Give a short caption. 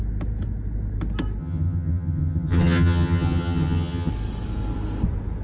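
Driver's-door power window of a 2023 Changan Ruicheng PLUS: a few switch clicks.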